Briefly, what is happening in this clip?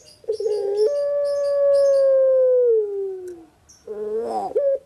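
Caged collared dove cooing over and over.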